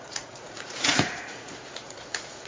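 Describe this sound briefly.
Masking tape and a paper template being handled: scattered paper crackles and clicks.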